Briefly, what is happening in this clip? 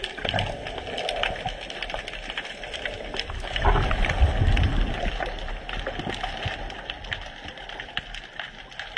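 Underwater sound of a freediver descending through a kelp forest.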